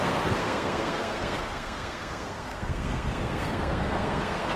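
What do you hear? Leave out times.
Sea surf washing onto a sandy beach, swelling and easing, with wind on the microphone.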